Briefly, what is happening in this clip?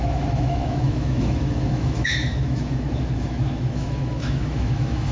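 MTR East Rail Line R-Train electric train, heard from inside the car as it runs into a station and comes to a stop.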